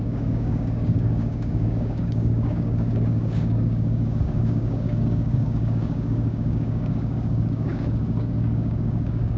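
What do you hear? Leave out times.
Marine diesel engine running at a steady low speed: an even, low hum that does not change.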